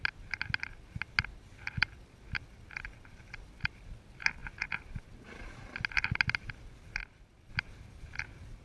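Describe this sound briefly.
A ridden horse walking on a trail, heard from the saddle. Rapid, uneven clicking and rattling of the gear comes with its strides, over soft low thuds.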